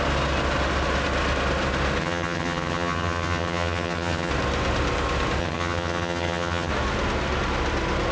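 Caterpillar wheel loader's diesel engine running steadily as the machine moves a full bucket of dirt, with a faint high whine for a couple of seconds midway.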